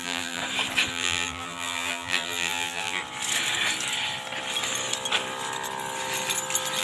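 Knapsack sprayer spraying insecticide with a steady hum, over irregular crunching of dry leaves underfoot.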